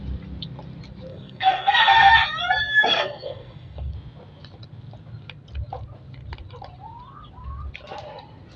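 A rooster crows once, a call of about a second and a half starting about one and a half seconds in. Faint rustles and ticks of banana leaf strips being tied around a leaf-wrapped fish run underneath.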